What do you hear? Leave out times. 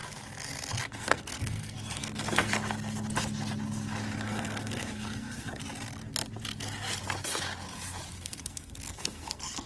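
Scissors cutting through sheets of drawing paper: irregular snips and paper rustling as the sheet is turned.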